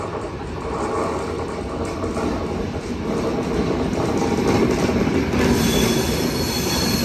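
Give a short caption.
ZSSK passenger train arriving at a station.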